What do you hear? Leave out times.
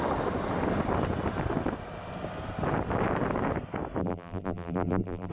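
The Cummins NHC250 six-cylinder diesel of a 1984 AM General M923 five-ton cargo truck running as the truck drives, mixed with wind on the microphone.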